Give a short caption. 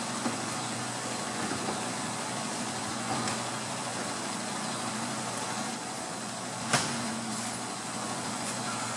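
Rear-loading garbage truck's engine running steadily.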